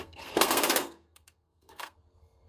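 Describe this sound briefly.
Cordless impact gun hammering on a rusty fender flare nut in short rattling bursts.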